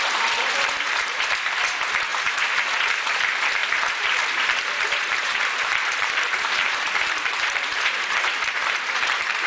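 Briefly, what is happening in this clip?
Theatre audience applauding after a ballet performance: a dense, steady clatter of many hands clapping, with no let-up.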